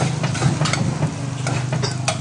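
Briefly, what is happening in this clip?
Metal spatula scraping and clacking on a hot flat griddle as roti canai are worked in oil, with frying sizzle underneath.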